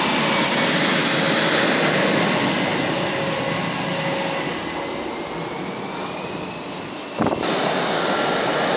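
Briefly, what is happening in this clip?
Jet engines of two-seat Super Hornet fighter jets running on the flight line, a loud steady whine with high tones.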